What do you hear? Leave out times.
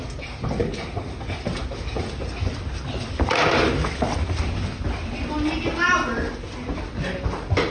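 Indistinct voices, a child's among them.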